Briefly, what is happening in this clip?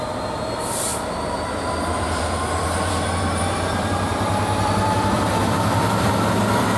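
A train accelerating.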